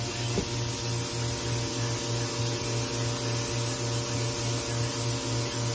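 Steady machine hum with a low throb pulsing about three times a second.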